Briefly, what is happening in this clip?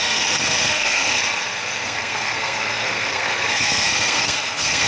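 Table saw with a circular blade ripping wooden boards into strips: a steady motor and blade sound, with a harsh hissing cutting noise that comes and goes as each board is fed through, about four cuts with short spells of the blade spinning free between them.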